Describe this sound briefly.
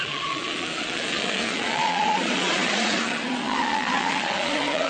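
A car accelerating hard with tyres squealing. The engine revs up in three rising sweeps as it climbs through the gears.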